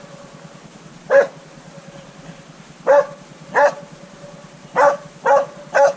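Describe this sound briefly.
Norwegian elkhound barking at bay on a wild boar: seven single barks at uneven gaps, the last three in quick succession.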